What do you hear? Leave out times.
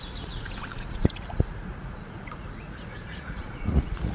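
Pond-side ambience with intermittent splashes and sloshing from crucian carp spawning at the surface in the shallows. Small birds chirp throughout.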